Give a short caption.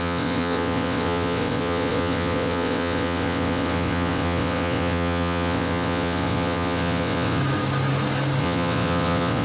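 Siemens 6127 front-loading washing machine on its final spin.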